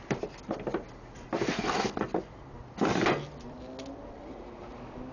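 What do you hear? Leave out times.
Handling noise.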